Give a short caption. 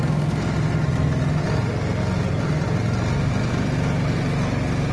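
Honda engine running steadily while it drives a sugarcane juice machine's crushing rollers, a continuous low hum.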